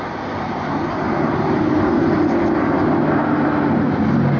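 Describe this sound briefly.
Airbus A400M Atlas's four Europrop TP400-D6 turboprops driving contra-rotating propellers, a steady propeller drone through a steep banking turn.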